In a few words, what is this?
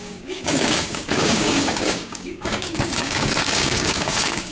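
paper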